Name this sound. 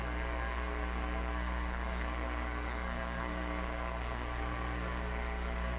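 electrical hum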